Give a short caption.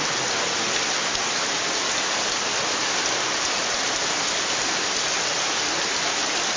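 A steady, even hiss of noise that does not change.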